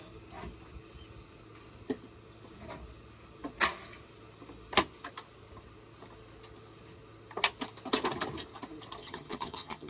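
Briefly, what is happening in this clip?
Handling noises on a boat deck.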